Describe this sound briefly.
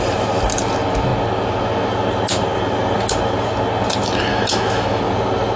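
A few small, sharp clicks and taps of a printed plastic filament-sensor mount being handled and screwed together by hand.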